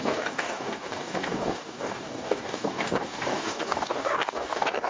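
Deck noise aboard a tall ship under sail: a steady rush of wind and water, with a dense, irregular patter of small clatters and knocks.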